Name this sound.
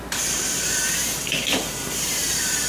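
toy motor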